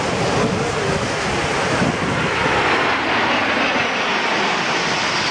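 Formation of Aero L-39 Albatros turbofan jets flying overhead: a steady jet rush, with a whine that falls in pitch over the last few seconds.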